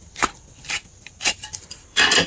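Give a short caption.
Slime being stretched, folded and squeezed by hand, giving irregular sticky clicks and crackling pops, with the odd click of a plastic container being handled.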